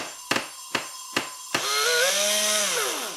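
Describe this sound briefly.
Power saw cutting wood, its whine rising and falling in pitch as it bites, in three passes.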